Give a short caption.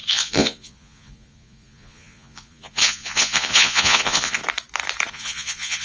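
Slime being worked by hand, giving scattered clicks and crackles.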